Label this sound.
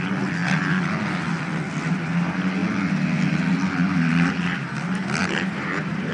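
motorcycle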